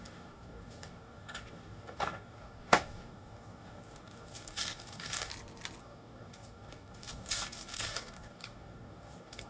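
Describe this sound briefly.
Foil trading-card packs from an Optic NBA hobby box being handled and torn open.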